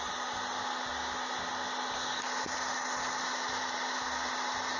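Topcraft electric heat gun blowing steadily, its fan noise carrying a low steady hum, as it shrinks heat-shrink tubing over soldered battery-pack connections. Two faint ticks come about halfway.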